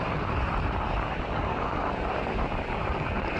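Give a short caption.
Boeing 777-300ER's twin GE90 turbofans at takeoff thrust: a loud, steady jet-engine rumble with wind on the microphone.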